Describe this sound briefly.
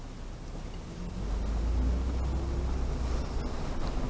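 Toyota 4Runner creeping along a leaf-covered dirt track in the woods, its engine and tyres a low rumble that grows gradually louder.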